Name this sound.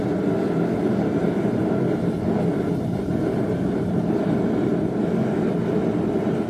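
angle grinder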